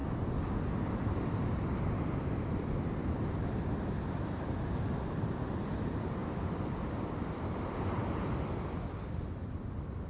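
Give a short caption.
Ocean surf breaking and washing up a sandy beach, with wind noise on the microphone.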